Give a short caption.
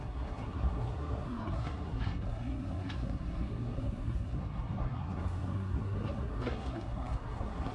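Steady rumble of city street traffic, heavy vehicles such as buses or trucks running nearby, with a few scattered clicks and knocks.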